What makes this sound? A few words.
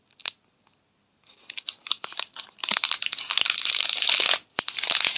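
candy wrapper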